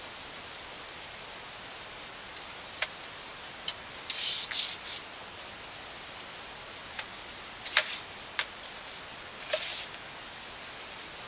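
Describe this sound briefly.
Floor mop rubbing and swishing across the floor, with a few sharper scrapes along the way.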